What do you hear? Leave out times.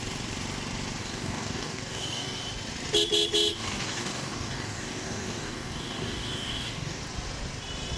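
Motorcycle running at low speed in town traffic.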